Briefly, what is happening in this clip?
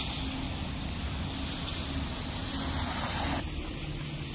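Road vehicle noise on a wet street: a steady low engine hum under the hiss of tyres on wet tarmac.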